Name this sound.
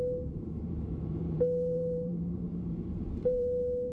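airliner cabin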